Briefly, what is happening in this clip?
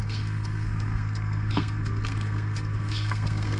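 A boat motor running with a steady low hum.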